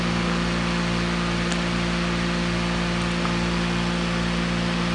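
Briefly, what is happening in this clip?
Steady low electrical hum with a faint even hiss, unchanging throughout.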